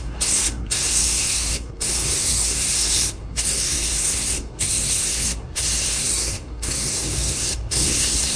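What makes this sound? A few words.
spray paint can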